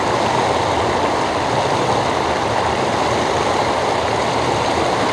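Steady rush of turbulent white water churning at the foot of the riverbank.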